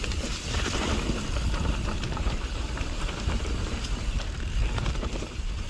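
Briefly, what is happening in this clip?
A Nukeproof Mega full-suspension mountain bike riding down a dry dirt trail strewn with leaves: tyres rolling over dirt and leaves, with frequent knocks and rattles of the bike over bumps and a steady low rumble of wind on the microphone.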